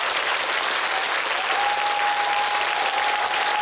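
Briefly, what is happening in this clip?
Studio audience applauding steadily, with a few voices calling out above the clapping.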